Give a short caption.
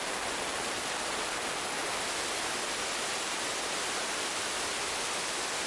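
Handheld electric stone cutter sawing through a Kadappa stone slab, a harsh grinding hiss.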